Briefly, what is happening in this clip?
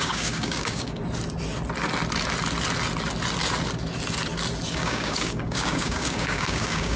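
Tissue paper and a fabric ribbon rustling and crinkling as hands work a bow, with scattered small crackles.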